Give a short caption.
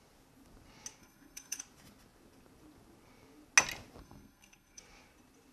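Small metal clicks and scrapes of a hex key working the bolts of a Creality CR-10S 3D printer's frame bracket.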